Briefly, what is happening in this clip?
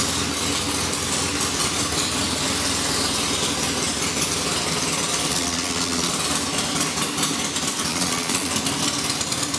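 Triumph parallel-twin motorcycle engine idling steadily.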